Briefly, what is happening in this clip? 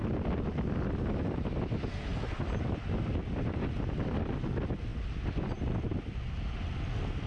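Wind buffeting the microphone of a camera on a road bike at riding speed: a steady, loud rushing.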